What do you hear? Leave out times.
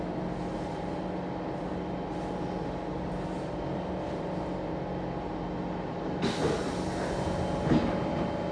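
Siemens C651 metro train braking into a station.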